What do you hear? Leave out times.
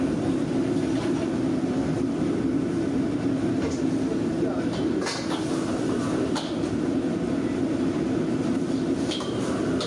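Restaurant gas wok burner running at full flame under a wok, a loud steady rushing noise, with a metal ladle knocking and scraping against the wok a few times.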